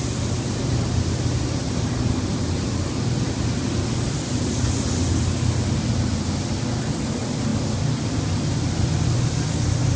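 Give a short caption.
Gravity-feed spray gun hissing steadily as it sprays a coat onto a car's bodywork, over a steady low drone.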